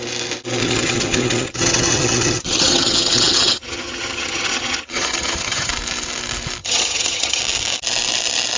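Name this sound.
welder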